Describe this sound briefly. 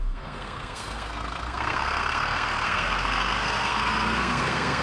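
Mitsubishi Fuso Fighter truck's 6M60 diesel engine running, heard from inside the cab.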